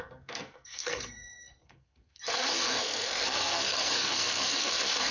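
A Ryobi cordless tool starts about halfway in and runs steadily for about three seconds, spinning a bolt out quickly. A few light handling clicks come before it.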